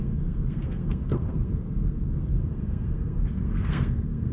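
Steady low rumble of background noise, with a few faint clicks and rubs from hands setting a battery cell in a small bench vise.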